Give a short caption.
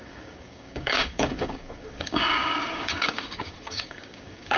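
Plastic stamp-pad cases handled on a tabletop: a few sharp clicks and knocks as ink pad lids are snapped open and the cases set down.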